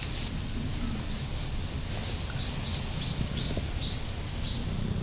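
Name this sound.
bird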